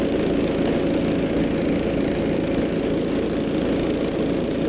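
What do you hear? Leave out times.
Power ice auger at work.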